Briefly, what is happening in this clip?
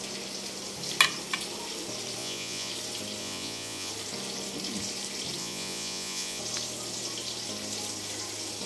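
Wet squelching of a hand mixing oily marinated liver in a stainless-steel bowl.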